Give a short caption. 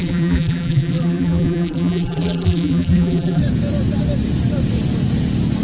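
Many motorcycle and scooter engines idling together in a packed group.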